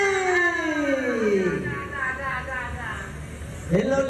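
A performer's long sung call through the stage loudspeakers, its pitch sliding steadily down over about two seconds until it fades, followed by weaker shifting vocal tones and a new call swooping up just before the end.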